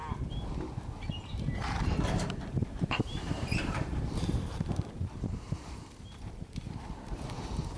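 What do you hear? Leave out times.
Hoofbeats of a horse loping on soft arena dirt.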